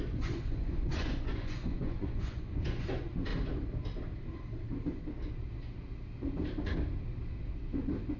Banqiao District - Tze-Chiang Train
Tze-Chiang Train, from Shulin Station to Banqiao Station, Zoom H4n+ Soundman OKM II